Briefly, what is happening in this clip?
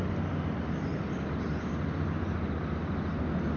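Airliner jet engines running with a steady low rumble.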